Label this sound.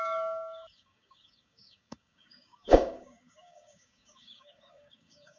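ding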